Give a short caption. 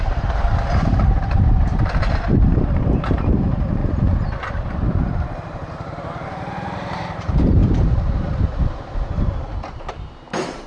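Yamaha MT-15 motorcycle being ridden, with strong wind buffeting on the microphone over the engine and road noise.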